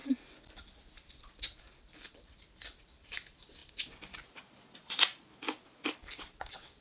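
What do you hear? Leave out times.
Close-miked eating sounds: a person chewing and gnawing pork ribs. Many short, sharp clicks and smacks come a few at a time.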